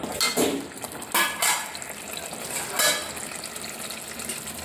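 Steel spoon stirring thick, cooked-down masala paste in a metal pot, with a few sharp clacks of the spoon against the pot over a low frying sizzle.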